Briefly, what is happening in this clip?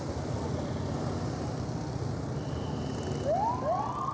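Police motorcycle engines running as the bikes pass.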